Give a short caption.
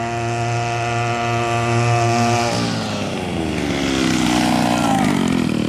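Small two-stroke engine of a motorized bicycle running at a steady high speed.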